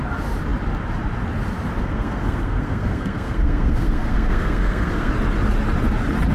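Street rumble of a passing vehicle, growing louder about halfway through and easing off again near the end, with a few short knocks as it peaks.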